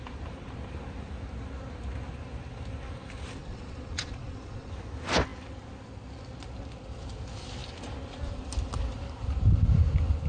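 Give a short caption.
Honey bees buzzing steadily around the hive.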